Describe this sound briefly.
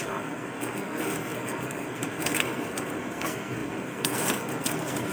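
Hand mixing crumbly flour and curd into dough in a stainless steel bowl: steady rustling and scrunching, with light clicks and jingles of glass bangles against the bowl.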